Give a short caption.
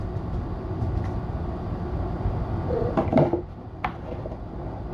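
Cats romping and pouncing: scattered soft thumps and scuffles over a steady low rumble of room noise.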